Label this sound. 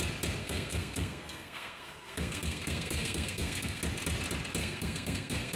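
hammer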